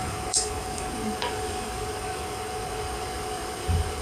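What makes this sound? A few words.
handheld radio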